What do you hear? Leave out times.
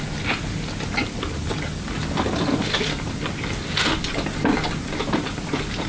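Two people chewing mouthfuls of Wendy's spicy bacon jalapeño chicken sandwich, quiet, with scattered soft crunches and mouth clicks.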